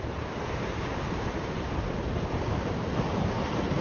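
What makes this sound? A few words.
surf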